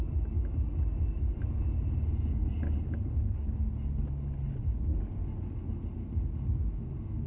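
Honda S2000 (AP2) engine and road noise heard from inside the cabin as the car drives slowly, a steady low rumble. A few light clinks come about one and a half and two and a half seconds in.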